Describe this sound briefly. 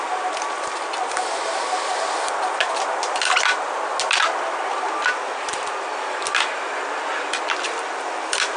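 Small hand tools and wires being handled on a tabletop during wire splicing: scattered sharp clicks and taps over a faint hiss.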